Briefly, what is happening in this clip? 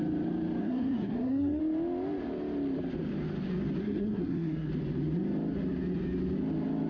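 Ultra4 off-road race car's engine heard from inside the cockpit, revving up and falling back over and over as the throttle is worked on and off at low speed.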